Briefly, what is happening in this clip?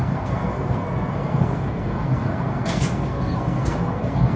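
E3 series 1000 Shinkansen running at speed, heard inside the passenger car: a steady rumble of wheels on rail, with a faint steady whine from its Hitachi IGBT VVVF inverter and traction motors.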